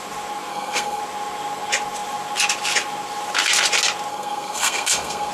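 Plastic blister pack and tubes of Araldite epoxy crinkling and rustling as they are handled, loudest about three and a half seconds in. Under it, a regular tick about once a second and a faint steady tone.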